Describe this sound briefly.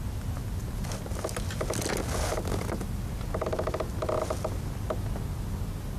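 Handling noises in a plastic kayak: scattered clicks and knocks.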